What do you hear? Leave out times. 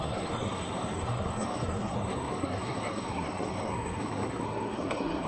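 Electric drive motors of a remote-control bait boat running as it pulls away across the water.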